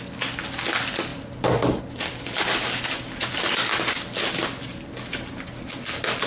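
Plastic vacuum-seal bag and cling wrap crinkling and crackling in irregular bursts as hands peel and handle it off a box of ammunition.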